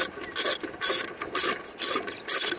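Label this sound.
ratchet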